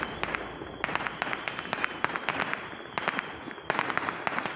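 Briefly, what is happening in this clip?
Distant fireworks and firecrackers going off.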